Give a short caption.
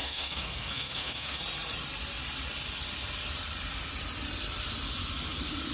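Angle grinder grinding steel.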